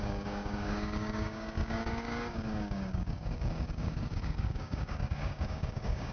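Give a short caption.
1999 Honda Civic's engine accelerating hard.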